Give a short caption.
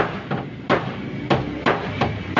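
Hammer tapping out a dent in the sheet-metal rear body panel of a Toyota Alphard.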